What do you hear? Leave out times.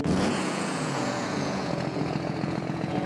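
An engine revving up and down over and over.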